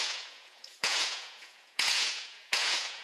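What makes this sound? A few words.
handgun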